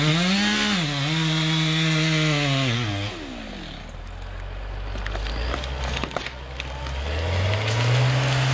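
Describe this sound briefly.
Gas chainsaw running at full throttle, cutting through the trunk of a large tree, its pitch dipping again and again as the chain loads in the cut.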